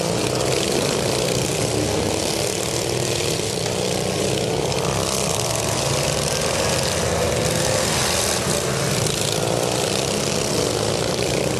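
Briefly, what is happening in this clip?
Engines of several racing lawn tractors running hard together, a steady drone with pitches rising and falling as the machines pass and circle the track.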